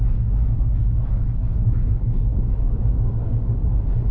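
Steady low rumble of a moving passenger train, heard from inside the coach as the car rolls along the track.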